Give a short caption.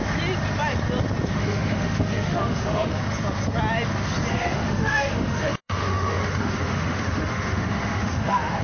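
Auto-rickshaw under way, its small engine and road noise running steadily.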